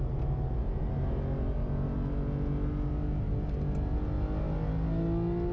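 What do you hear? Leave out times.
Porsche 991.2 GT3's naturally aspirated 4.0-litre flat-six under full throttle, heard from inside the cabin.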